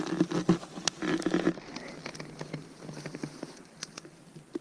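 Knife cutting a bar of frozen salo (cured pork fat) on a wooden log round. A low creak as the blade works through the hard fat comes in the first second or two, then lighter scattered clicks of the knife against the fat and the wood.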